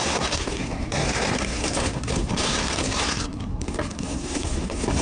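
Plastic packaging crinkling in several irregular bursts as clear plastic bags and a plastic shipping mailer are handled and items are pulled out.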